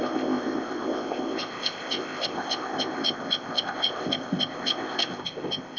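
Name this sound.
animal call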